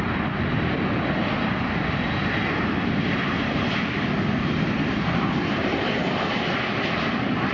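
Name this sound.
jet engine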